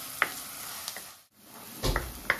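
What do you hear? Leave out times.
Chopped onions and curry leaves sizzling in oil in a black iron kadai, being stirred with a wooden spatula that knocks against the pan in about half a dozen sharp taps.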